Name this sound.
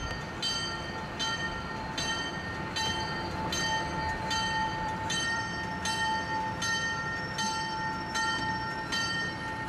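rail diesel car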